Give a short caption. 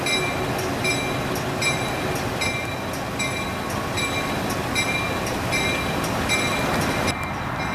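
End-cab diesel switcher locomotive running with a steady low engine rumble.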